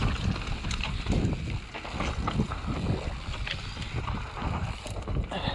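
Wind buffeting the microphone over the rattle of a bicycle riding over rough ground, with scattered sharp knocks.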